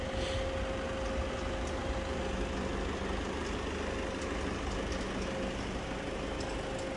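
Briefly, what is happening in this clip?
Citroën Jumper van's diesel engine idling steadily, a constant hum.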